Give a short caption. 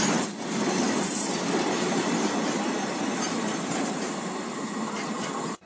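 Ro-Ro freight train of flat wagons carrying lorries rolling past, a continuous rumble of wheels on rail with a few high wheel squeals.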